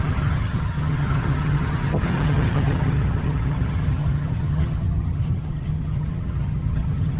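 Steady road noise inside the cabin of a Toyota driving on a wet street: a low rumble with the hiss of tyres on wet tarmac.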